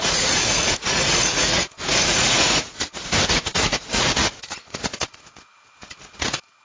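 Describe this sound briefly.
Choppy, sped-up workshop sound of steel flat bar and clamps being handled on a metal bench.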